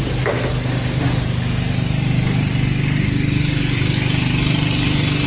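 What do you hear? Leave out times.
A woodworking power tool's electric motor running steadily, a low even hum.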